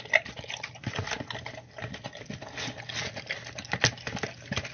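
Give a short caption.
Dogs eating wet slop from a plastic tub: continuous wet slurping and chewing, with many irregular clicks of teeth and muzzle knocking on the plastic.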